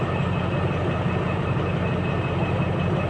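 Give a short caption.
SRT Alsthom diesel-electric locomotive No. 4136 idling while the train stands at the station: a constant low hum, with a faint high whine over it.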